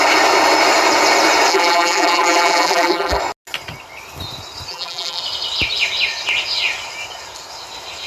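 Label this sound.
waterfall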